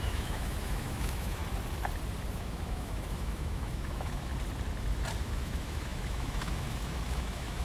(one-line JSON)
{"title": "Kinmen County, Taiwan - Next to bamboo", "date": "2014-11-04 16:18:00", "description": "Birds singing, Wind, Next to bamboo\nZoom H2n MS+XY", "latitude": "24.44", "longitude": "118.43", "altitude": "27", "timezone": "Asia/Taipei"}